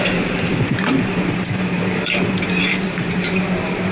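A few light clinks of a steel spoon against a steel cup and the kadai as cooking oil is spooned into the pan, over a faint steady hum.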